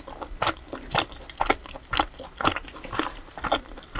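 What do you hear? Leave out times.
Close-miked eating: a person biting and chewing food, with many sharp, irregular crunchy clicks.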